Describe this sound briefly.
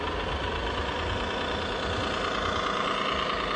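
Radio-controlled model truck running: a steady engine-like drone over a low rumble.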